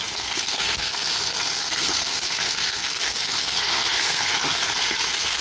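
Masala-coated fish steaks sizzling and crackling steadily in hot oil in an aluminium kadai, with a metal spatula scraping and tapping as the pieces are turned.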